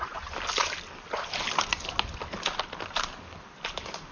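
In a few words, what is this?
footsteps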